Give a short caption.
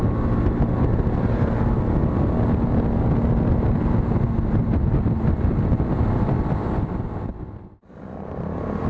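Motorcycle engine running under way with heavy wind and road noise.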